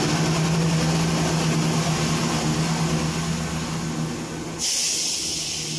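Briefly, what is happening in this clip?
Electric and diesel passenger multiple-unit trains running at a station platform.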